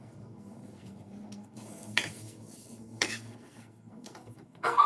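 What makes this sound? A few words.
hiss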